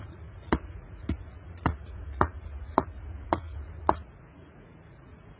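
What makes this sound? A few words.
hand tool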